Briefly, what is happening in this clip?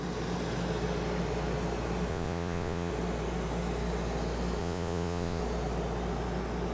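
Ducted whole-house dehumidifier running after being wired in through its own relay.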